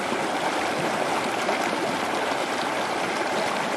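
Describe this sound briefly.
Rocky stream rushing steadily as it cascades over boulders.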